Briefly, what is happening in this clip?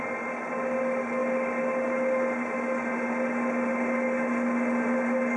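Deutsche Bahn electric locomotive hauling a freight train approaches at steady speed. Its electric drive gives a steady whine of several fixed tones over the rolling rumble of the train, and the whole grows gradually louder as it nears.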